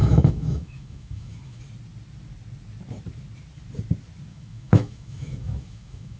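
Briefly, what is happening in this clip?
Hand embroidery close to the microphone: embroidery floss drawn through taut hoop fabric with a short scratchy rustle, and sharp taps of needle and fingers on the drum-tight fabric.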